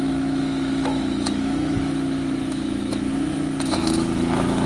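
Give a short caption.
Philking 4200 inverter generator's engine running steadily.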